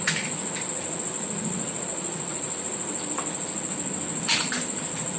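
Crisp fuchka (panipuri) shells cracking and crunching as they are broken open and eaten: a sharp snap about half a second in and two more close together near the end. A steady high-pitched tone sounds underneath throughout.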